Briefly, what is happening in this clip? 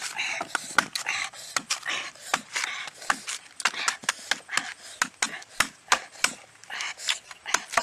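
Machete chopping into the husk of a young green coconut on a wooden block.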